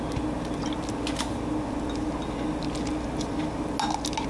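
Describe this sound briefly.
Kitchen utensils clinking and tapping in a string of sharp clicks: a spoon against a glass measuring cup, and metal tongs and kitchen scissors on a ceramic plate as steak is cut.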